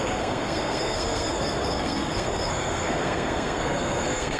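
Crickets chirping in a night forest: a steady high-pitched insect trill, with one insect pulsing about five times a second through the first half.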